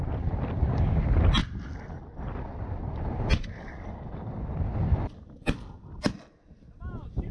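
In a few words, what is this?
duck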